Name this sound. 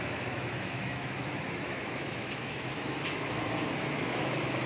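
background noise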